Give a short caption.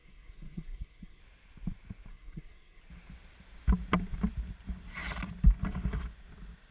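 Mountain bike rattling and knocking over roots and rocks on a fast singletrack descent, with irregular thumps from the frame and camera mount.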